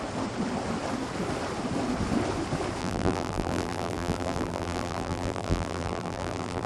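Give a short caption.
Wind buffeting the microphone over open water: a steady rushing noise with occasional low gusts, and water sounds beneath it.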